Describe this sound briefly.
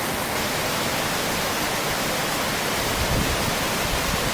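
River in full flood pouring over small waterfalls: a steady, loud rush of water, with a few brief low thumps.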